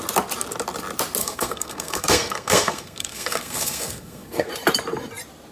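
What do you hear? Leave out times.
Clear plastic cheesecake container, plate and cutlery being handled on a kitchen counter: a run of clicks and light rustling.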